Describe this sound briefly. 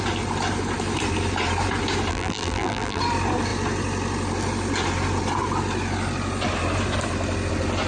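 JCB backhoe loader's diesel engine running steadily as the backhoe arm digs into rock and earth.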